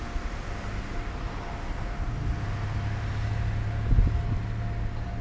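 Steady outdoor rumble of vehicles with wind on the microphone and a faint steady whine. A low hum comes in about two and a half seconds in, and a single thump sounds a little before the end.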